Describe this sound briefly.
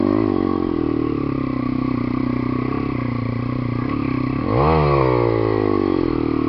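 Dirt bike engine under way, its revs rising and falling over and over with the throttle.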